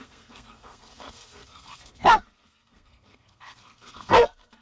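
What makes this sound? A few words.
dog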